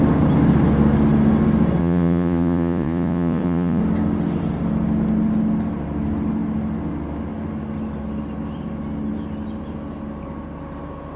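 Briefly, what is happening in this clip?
Diesel engines of a MAN 2000 diesel-hydraulic multiple unit running as the train draws away, a low engine hum that fades steadily.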